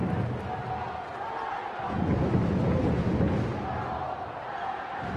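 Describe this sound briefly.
Basketball arena crowd noise, swelling and easing in waves, with a ball being dribbled on the hardwood court.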